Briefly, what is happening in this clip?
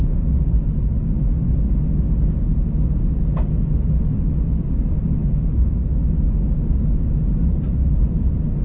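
Airbus A320 cabin noise while taxiing: a steady low rumble of the engines at taxi power, with a faint high whine and a couple of light clicks.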